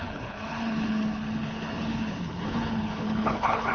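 Sherp amphibious all-terrain vehicle's diesel engine running as it drives slowly. Its note drops right at the start, dips briefly about halfway through, then comes back up and holds steady.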